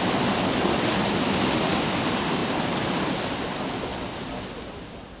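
Steady rush of river water pouring down a wooden chute into a natural washing-machine tub, fading away over the last couple of seconds.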